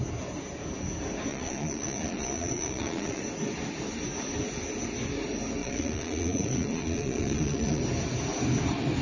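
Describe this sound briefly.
Bulk-bag (FIBC) fabric folding machine running: its electric motor and rollers make a steady mechanical whir.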